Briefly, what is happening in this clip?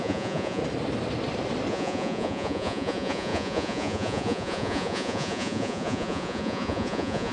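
Freight train cars rolling past close by: a steady rumble and rattle of steel wheels on the rails, with clickety-clack ticks as the wheels cross rail joints.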